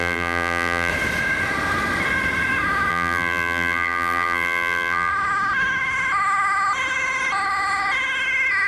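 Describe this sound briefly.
A Dutch ambulance's two-tone siren alternates high and low, growing louder as the ambulance approaches.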